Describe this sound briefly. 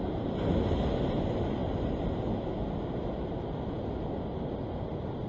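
Sea surf washing over rocks, mixed with wind on the microphone.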